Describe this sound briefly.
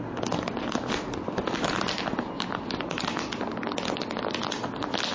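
Plastic packaging pouch crinkling in irregular crackles as hands handle it to unwrap the adapter inside.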